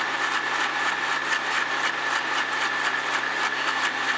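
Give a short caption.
Countertop blender motor running steadily at full speed, puréeing a wet marinade of onions, spring onions, thyme and oil: a constant hum with a held high whine.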